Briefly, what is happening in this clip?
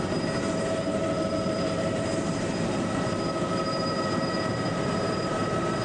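Bell 206 JetRanger helicopter in flight, heard inside the cabin: a steady drone of its Allison 250 turboshaft engine and rotor, with several steady high-pitched whining tones over it.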